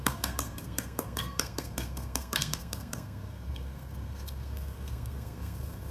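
A quick run of small clicks and taps, several a second, that stops about three seconds in: hands pressing and shaping soft cookie dough on a stainless steel plate.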